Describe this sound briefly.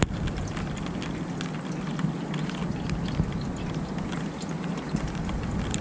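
Steady rain falling.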